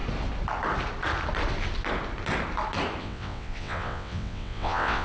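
Table tennis ball clicking sharply off bats and the table during play: a quick, irregular string of hard clicks.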